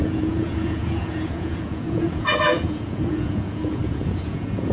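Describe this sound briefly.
A bus's engine runs steadily, heard from the rear seat inside the bus, with a constant hum and cabin rattle.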